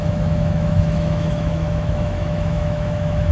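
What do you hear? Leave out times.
Low, uneven rumble with a steady mechanical hum over it.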